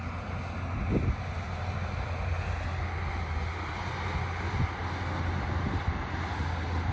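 Heavy diesel earthmoving machinery running steadily: a Shantui DH17 C2 bulldozer pushing soil and stone while a dump truck tips its load, heard as a continuous low engine hum, with wind buffeting the microphone.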